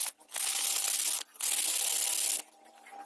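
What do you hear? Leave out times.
Sandpaper rubbing on a hand-carved wooden spoon.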